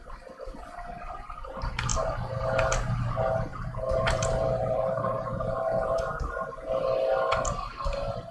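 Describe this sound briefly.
A steady droning hum with several held tones, overlaid by scattered light clicks from working at a computer with a pen tablet and keyboard.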